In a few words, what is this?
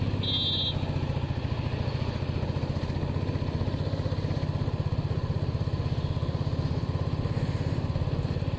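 motorcycle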